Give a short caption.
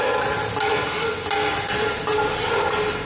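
A metal wok ladle stir-frying minced garlic and ginger in oil over low heat.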